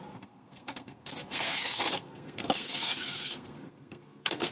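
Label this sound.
impact driver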